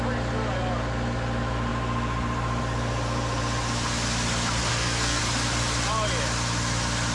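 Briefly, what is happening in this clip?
Diesel engines of a Schwing trailer concrete line pump and a ready-mix mixer truck running, a steady drone.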